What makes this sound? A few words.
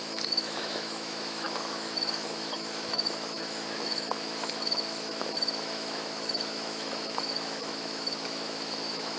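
cricket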